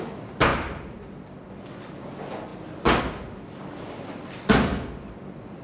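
Three sharp snaps of a karate uniform cracking with fast kata techniques: one under half a second in, one about two and a half seconds in, one about four and a half seconds in. Each rings briefly in the hall.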